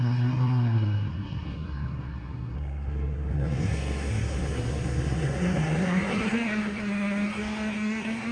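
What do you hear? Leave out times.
Lifted pickup trucks revving and accelerating past, one after another. The engine pitch climbs and falls through the loudest stretches.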